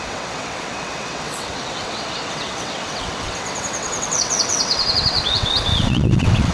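A songbird sings one phrase of rapid trills that steps down in pitch and ends in a short flourish. Near the end a gust of wind rumbles on the microphone, the loudest sound.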